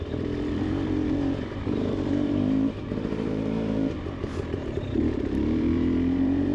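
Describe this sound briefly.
KTM 300 XC's two-stroke single-cylinder engine under way on a dirt bike.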